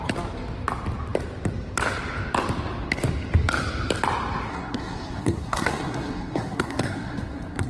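Pickleball rally: sharp pops of paddles hitting a plastic ball, mixed with the ball bouncing on a hardwood gym floor, one or two pops a second at an uneven pace.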